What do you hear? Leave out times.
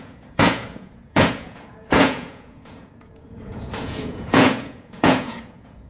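Knife chopping a raw duck on a thick wooden chopping block, cutting off a wing tip.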